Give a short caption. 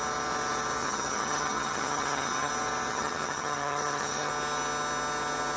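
8018LCD 450 W hot air soldering gun running, its fan giving a steady hum made of several whining tones.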